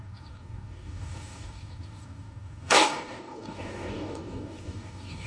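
A single shotgun shot about two and a half seconds in, sharp and loud, followed by a fading rolling echo for about a second.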